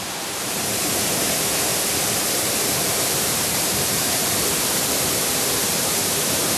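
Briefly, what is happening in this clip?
Mountain stream rushing over rocks and small waterfalls, a steady rush of water.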